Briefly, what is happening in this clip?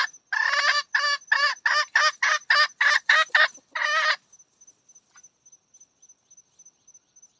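Red junglefowl rooster calling.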